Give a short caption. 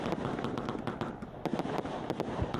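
Hallmark Gladiator 100-shot firework cake firing: a rapid, unbroken stream of shots and aerial bursts.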